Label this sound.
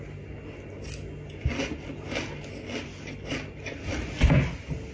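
chopsticks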